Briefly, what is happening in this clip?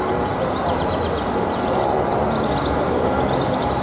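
Small birds chirping in short bursts on and off, over a steady low outdoor background noise.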